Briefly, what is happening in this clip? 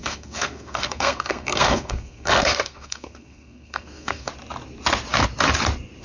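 Plastic guitar-pick pry tool worked into the seam of a ThinkPad T460 laptop's plastic case to separate the bottom cover, giving irregular clicks, snaps and short scraping noises.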